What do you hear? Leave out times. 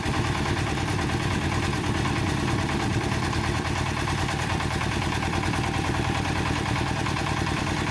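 An engine running steadily at an even speed, with a rapid, regular firing beat that does not change.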